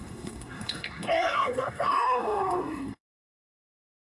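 A sharp click about a second in, then two long, loud, high-pitched vocal calls, the second sliding steadily down in pitch. The sound cuts off shortly before the end.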